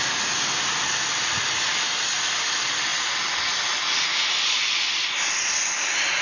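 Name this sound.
steam locomotive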